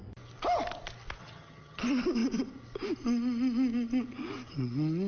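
A man crying: a sharp gasp near the start, then a long whimpering wail that wavers up and down in pitch.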